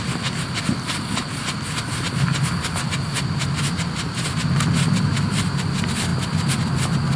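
Ground firework burning with a dense, irregular crackle of sharp pops that thickens over the second half, over a steady low rumble.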